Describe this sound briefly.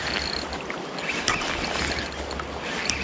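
River water flowing steadily, with scattered small clicks over it.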